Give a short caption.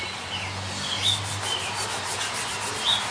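Paper towel rubbing quietly over the chrome wire spokes of a wheel cover, polishing it after a spray of cleaner, with repeated wiping strokes.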